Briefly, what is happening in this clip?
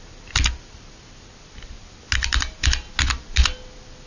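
Keys of a Cherry MX mechanical keyboard clacking under typing.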